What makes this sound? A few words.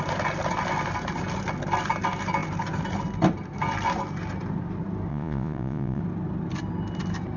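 ice dispenser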